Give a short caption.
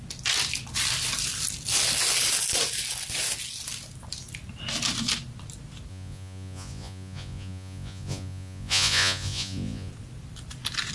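Crispy fried chicken breading crackling and tearing as pieces are pulled apart by hand, with crunchy chewing, in irregular bursts separated by pauses.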